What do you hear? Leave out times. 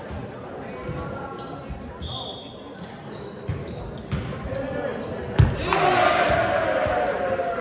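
Volleyballs being hit and bouncing on a hardwood gym floor: scattered thuds that echo in the large hall, mixed with players' shouts and chatter.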